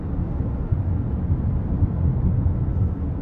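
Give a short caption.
Steady low rumble of engine and road noise heard inside the cabin of a Toyota HiAce van driving along.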